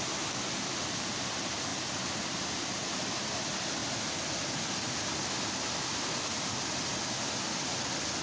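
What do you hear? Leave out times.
Small waterfall pouring over layered rock into a pool.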